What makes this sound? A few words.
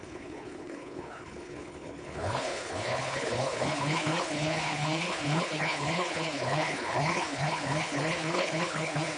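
chainsaw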